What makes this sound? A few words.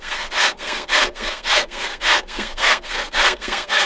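handsaw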